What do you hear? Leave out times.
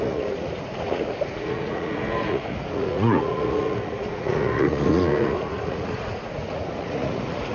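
A herd of African (Cape) buffalo lowing: about half a dozen drawn-out, moo-like calls, some overlapping, over a steady hiss.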